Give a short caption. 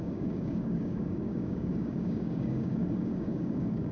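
Mitsubishi Pajero Mini kei SUV being driven.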